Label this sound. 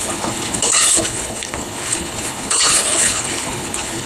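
stirring spoon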